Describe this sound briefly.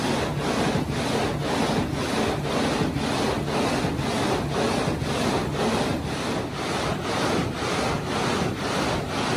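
Marble gang saw running: its frame of many steel blades goes back and forth through a marble block, with a steady rhythm of rasping strokes and cooling water splashing over the cut.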